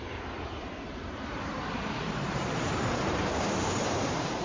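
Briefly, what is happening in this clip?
Jet aircraft passing overhead.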